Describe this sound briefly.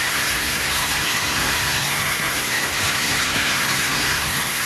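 Sawmill band saw running and cutting a log into slabs.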